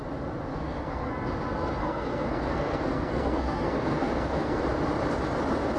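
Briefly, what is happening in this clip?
Elevated subway train running over the steel viaduct directly overhead.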